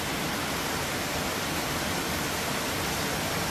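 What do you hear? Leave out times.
Steady rain falling: an even, unbroken hiss with no separate drops or gusts standing out.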